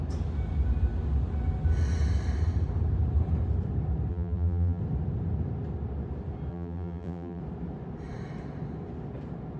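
Interior of a stopped Keikyu 600-series commuter car, its side doors sliding shut, with a short hiss about two seconds in. A click and a second short hiss follow near the end, over a steady low rumble.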